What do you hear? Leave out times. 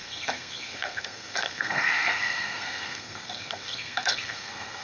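Leatherman multitool's can opener working its way around the lid of a can heated in the fire: irregular sharp clicks and small metal scrapes.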